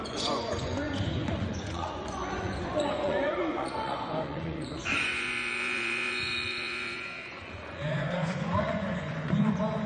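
Basketball bouncing on a gym floor amid players' voices, echoing in a large hall; about halfway through, a gym scoreboard horn sounds one steady blast lasting about two and a half seconds.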